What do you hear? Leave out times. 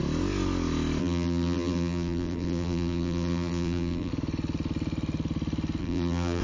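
Enduro motorcycle engine under load on a steep sandy climb, its revs rising and falling again and again with the throttle.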